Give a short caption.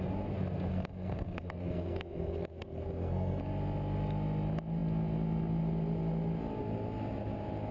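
Yamaha Rhino side-by-side's engine running under load on a dirt trail, its pitch rising and falling as the throttle changes, with a few sharp knocks from the machine jolting over bumps.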